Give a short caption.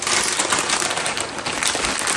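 Plastic bag of shredded cheese crinkling and crackling as it is handled and opened.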